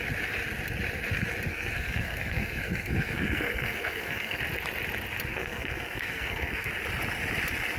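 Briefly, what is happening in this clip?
Bicycle riding along a trail: a steady rolling rumble from the tyres with uneven wind buffeting on the microphone.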